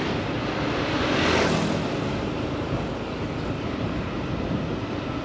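Steady traffic noise, an even rushing hum, with one vehicle swelling past about a second in.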